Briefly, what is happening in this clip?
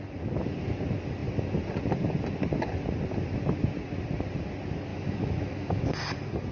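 TIG welding setup working on a thin stainless-looking pipe.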